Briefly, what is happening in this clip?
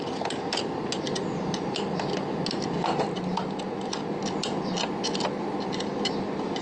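Irregular small clicks and taps of a blender's drive gear and tools being handled while the gear is worked back onto the motor shaft, over a steady background hiss.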